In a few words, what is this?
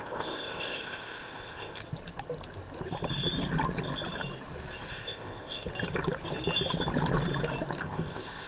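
bubbling water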